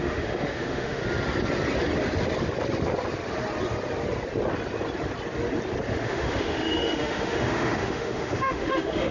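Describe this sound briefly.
Steady outdoor waterfront noise: wind on the microphone and the rumble of distant road traffic, with small waves at the shore.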